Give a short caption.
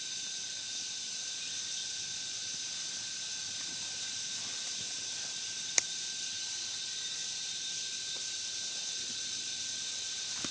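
Steady insect chorus of the forest: several unbroken high buzzing tones over a hiss.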